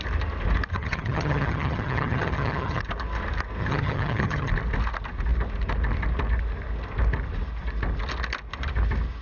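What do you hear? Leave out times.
1981 Chevy stepside pickup's engine running hard as the truck races through a mud course, with wind buffeting the hood-mounted microphone.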